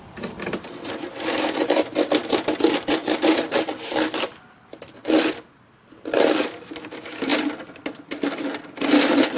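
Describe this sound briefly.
Utility knife blade scoring a USG Durock cement board, scraping along the cut line in repeated passes with brief pauses between them.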